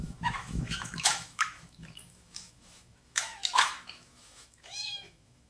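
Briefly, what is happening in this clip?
Very young kitten mewing several times in short, high, wavering cries while being held and having its hindquarters washed, with a few handling clicks and rustles in between.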